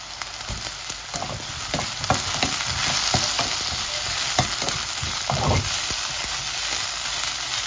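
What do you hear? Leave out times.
Sliced garlic sizzling in olive oil in a nonstick wok, stirred and scraped with a wooden spatula that makes frequent small clicks.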